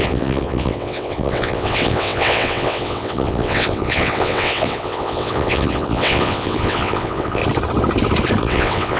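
Wind buffeting the microphone and sea water moving around a small outrigger fishing boat, with scattered sharp knocks and clicks from gear being handled in the boat.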